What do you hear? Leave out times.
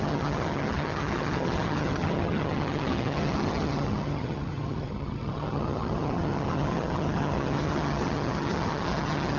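Surf breaking on a sandy beach, a steady rush that swells and eases with the waves, with wind buffeting the microphone.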